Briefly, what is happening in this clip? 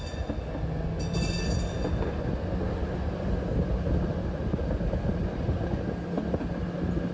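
Streetcar running along its rails: a steady low rumble with a constant hum.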